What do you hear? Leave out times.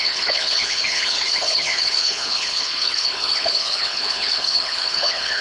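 Nature ambience of insects trilling steadily on one high note.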